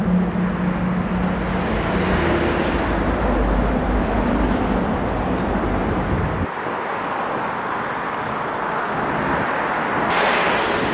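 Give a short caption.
Outdoor background of vehicle traffic.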